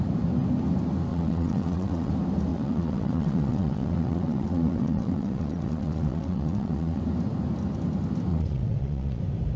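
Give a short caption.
Car driving on a snow-covered road, picked up by a dashcam inside the cabin: a steady low rumble of engine and tyres.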